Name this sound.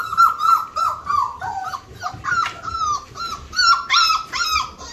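puppy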